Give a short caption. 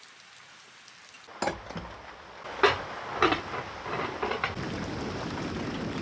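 Heavy rain falling and splashing on muddy ground.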